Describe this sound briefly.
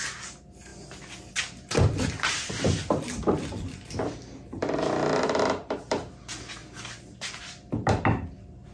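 Drawknife shaving hard hickory.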